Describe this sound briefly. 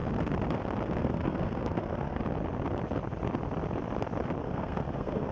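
Steady wind rush on the microphone of a moving motorcycle, mixed with road and engine noise.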